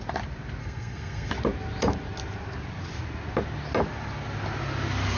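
A heavy curved cleaver-knife chopping through fish onto a wooden chopping block: about seven sharp chops at uneven intervals, the loudest about two and four seconds in. A steady low rumble runs underneath and grows louder near the end.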